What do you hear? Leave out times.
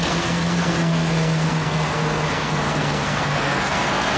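Scania fire engine's heavy diesel engine running and revving.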